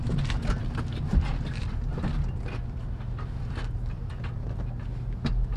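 Irregular knocks and clicks as a framed solar panel is handled and lifted against a sailboat's railing, with a heavier thump near the end, over a low steady rumble.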